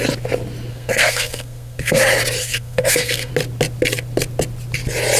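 Dry flour mixture being tipped and shaken out of a plastic mixing bowl into another: faint scattered taps and scrapes on the plastic, with brief soft rustles of pouring flour.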